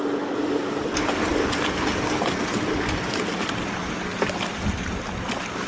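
Ambience beside a moored ship's hull: a wash of noise and a faint steady hum. From about half a second in come irregular light clicks and knocks.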